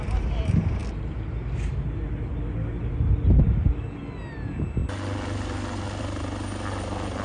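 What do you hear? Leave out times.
Outdoor sound from several clips joined with abrupt cuts, with some indistinct voices.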